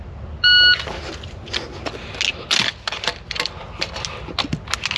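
A shot timer beeps once, about a second in, then a run of clicks and metallic clacks as shotgun shells are hand-loaded into a semi-automatic shotgun and its bolt is worked during a speed-reload drill, with a sharp clack near the end.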